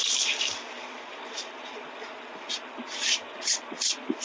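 Spatula scraping crushed Oreo biscuit and butter crumbs out of a plastic bowl into a steel cake tin: a longer scrape fading in the first second, then a run of short scrapes about every half second in the second half.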